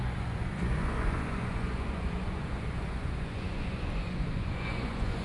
Siping St., Taipei City - soundwalk
Walking on the street, Traffic Sound, Through different shops and homes, Walking in the direction of the East
Please turn up the volume
Binaural recordings, Zoom H4n+ Soundman OKM II